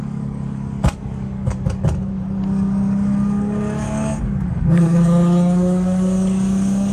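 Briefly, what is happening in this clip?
Hyundai Genesis Coupe's 3.8-litre V6 heard from inside the cabin while accelerating on the highway.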